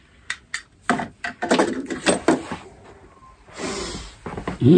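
Handling noise as a CB radio hand microphone is unplugged: two sharp clicks about half a second in, then a run of knocks and rustling as he moves away from the desk, with a louder short pitched sound just before the end.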